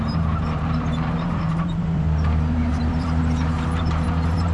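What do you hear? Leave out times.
Komatsu D51PX bulldozer's diesel engine running steadily at work, with a thin steady whine over it.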